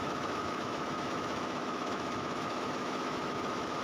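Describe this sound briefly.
Diamond multi-head computerized embroidery machine running, its many needle heads stitching at once: a steady mechanical whirr with a constant high hum.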